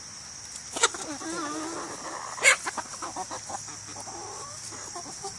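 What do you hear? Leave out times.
A flock of chickens clucking and calling.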